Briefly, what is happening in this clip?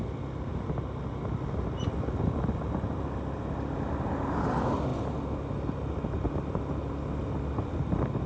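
Riding a motorcycle on the road: steady engine, wind and road noise, with a few brief louder swells.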